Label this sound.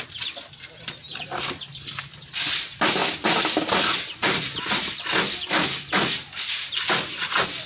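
broom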